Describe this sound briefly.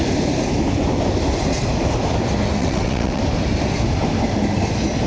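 Norfolk Southern double-stack intermodal freight train passing close by: a steady rumble of steel wheels on rail from the container well cars, with many light clicks.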